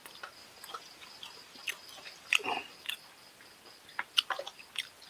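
A man chewing a mouthful of food close to the microphone: soft, scattered wet smacks and clicks of the mouth, with one louder, longer mouth sound a little under two and a half seconds in.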